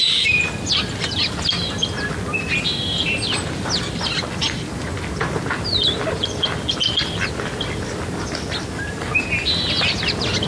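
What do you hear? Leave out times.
A flock of small songbirds, mostly house sparrows, chirping: a continual run of short, sharp chirps and downslurred calls.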